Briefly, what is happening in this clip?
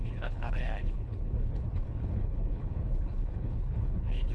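Inside the cabin of a 2014 Suzuki Karimun Wagon R cruising at about 100 km/h: a steady low drone from its small three-cylinder engine, with tyre and wind noise, holding even throughout.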